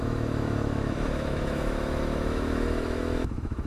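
Adventure motorcycle engine running steadily under throttle, with riding noise over it. A little past three seconds in the throttle closes and the engine falls back to a lower, pulsing note.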